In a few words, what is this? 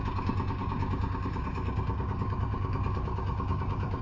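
boat engine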